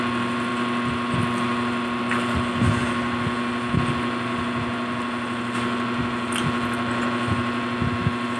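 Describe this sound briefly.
Steady electrical hum, with scattered soft clicks and low thumps of chewing and handling fried food.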